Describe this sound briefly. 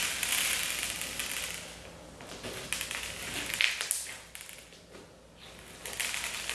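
Clear slime packed with sugar beads being kneaded and squeezed by hand, crunching and crackling in bursts as the beads grind together in the slime, with brief pauses between squeezes.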